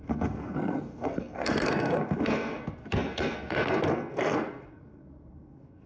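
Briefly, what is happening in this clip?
Hand assembly of a dumbbell rack with a Phillips screwdriver: scattered clicks and knocks of the screwdriver and rack parts.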